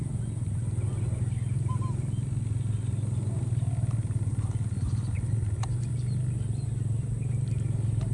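A steady low rumble, like an engine running, with a faint steady high-pitched whine above it. A few faint short chirps and a single click come through over it.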